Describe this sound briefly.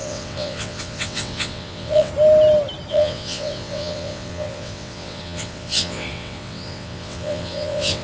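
Weaver birds at their colony, chirping and chattering faintly in high notes.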